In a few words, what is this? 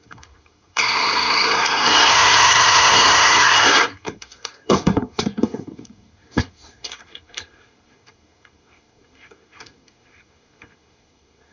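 power drill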